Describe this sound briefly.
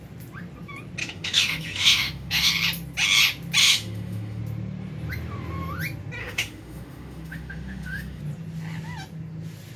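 A flock of lovebirds calling.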